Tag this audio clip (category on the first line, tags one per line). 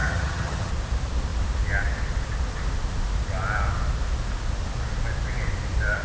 Soundscapes > Nature
alice-holt-forest
field-recording
meadow
nature
phenological-recording
raspberry-pi
soundscape